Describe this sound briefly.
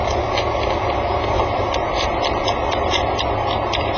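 Peregrine falcon pecking at the pebbles of its nest-box gravel with its beak.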